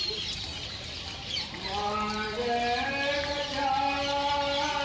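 A man's voice chanting in long, held notes that step up and down in pitch, starting a couple of seconds in, over faint bird chirps.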